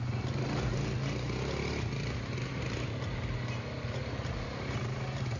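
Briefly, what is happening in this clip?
ATV (quad bike) engine running steadily, with clattering and rattling over it.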